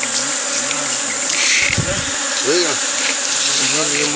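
A swarm of bees buzzing, with single bees passing close by in rising and falling buzzes. There is a low thump about two seconds in.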